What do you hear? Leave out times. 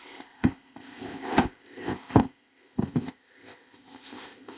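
Cotton-gloved hands handling a large cardboard gift box and its ribbon.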